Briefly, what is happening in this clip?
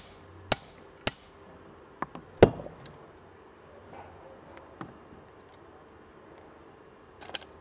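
Hand sledge hammer striking steel splitting wedges (plugs and feathers) set in a stone block.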